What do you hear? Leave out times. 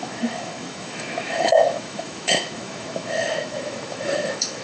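A toddler sipping and gulping water from a drinking glass, with soft breathing between swallows.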